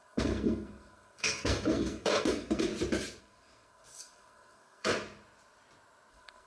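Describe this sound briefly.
Kitchenware knocking and clattering in a stainless-steel sink.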